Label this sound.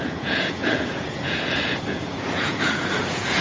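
breathing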